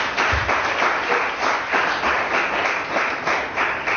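Audience applauding, a dense steady patter of many hands clapping, greeting a correct answer.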